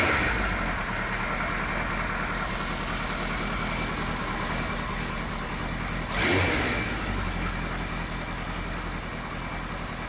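Kawasaki Z1 900's air-cooled inline four-cylinder engine catching and settling into an idle, started warm without the choke. About six seconds in, the throttle is blipped once: the revs rise and drop back to idle.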